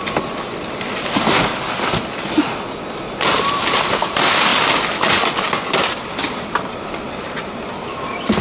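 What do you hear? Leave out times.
A steady high-pitched insect drone, with irregular rustles and knocks over it, about a dozen, some sharp and some drawn out.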